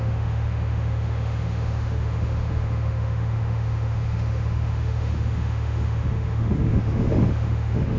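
A fishing boat's diesel engine running with a steady low drone, with wind on the microphone. Some irregular, louder noise joins in about six and a half seconds in.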